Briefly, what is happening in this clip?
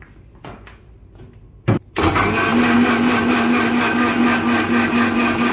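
Indian mixer grinder (mixie) grinding a wet mint-and-coconut chutney with a little water.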